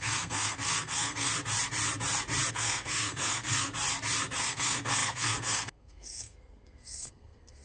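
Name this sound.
sanding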